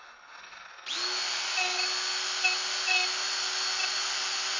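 Hercules quarter-inch electric die grinder, mounted as a lathe tool post grinder, switched on about a second in and then running at steady high speed with a steady whine. A few short chirps sound over it between about two and four seconds in.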